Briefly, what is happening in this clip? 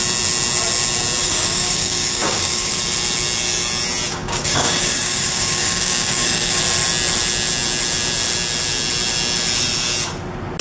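Electric tattoo machine buzzing steadily as its needle works into the skin, breaking off briefly a few times.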